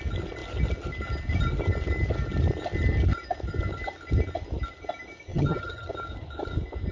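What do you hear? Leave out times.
A herd of goats on the move over a stony track: bells on the animals ringing steadily, with scattered clicks of hooves on the stones.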